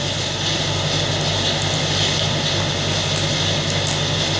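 Steady background noise: a constant low mechanical hum with an even hiss above it, with no change in pitch or level.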